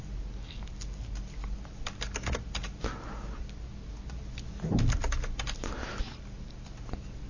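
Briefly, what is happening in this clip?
Computer keyboard typing in short bursts of quick keystrokes, one word at a time, with pauses between the bursts.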